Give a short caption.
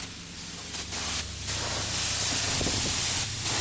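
High-pressure car-wash wand spraying water onto a car's body: a loud, rushing hiss that changes as the jet moves over the panels.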